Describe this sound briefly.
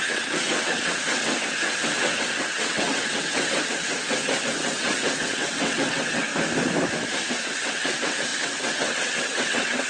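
Steam-hauled train running at speed, heard from an open carriage window: a steady rush of wheel and rail noise with steam hiss.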